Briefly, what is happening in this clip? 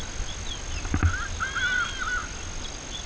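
A bird calling in short runs of repeated notes, several times over.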